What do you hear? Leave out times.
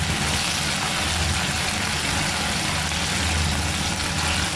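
Marinated chicken tikka pieces frying in oil on a flat griddle pan: a steady sizzle.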